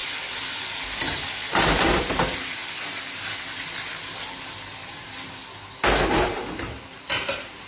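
Pappardelle sizzling in a frying pan of white ragù over a gas flame, a steady hiss. The pan is tossed and stirred in loud short bursts about one and a half seconds in and twice near the end.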